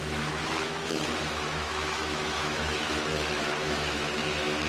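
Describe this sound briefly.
Radio-controlled aerobatic helicopter flying hard 3D manoeuvres: the rotor and motor hold a steady droning pitch while the blades swish and whoosh as it flips and tumbles.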